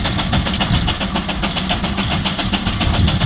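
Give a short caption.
Steam traction engine pulling a plow under load, its exhaust chuffing in a rapid, even beat.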